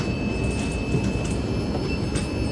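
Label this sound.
aquarium filter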